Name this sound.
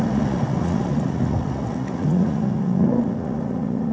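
car engine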